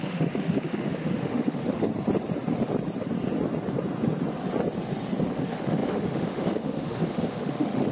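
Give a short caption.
Wind buffeting the microphone over road and traffic noise from a moving car.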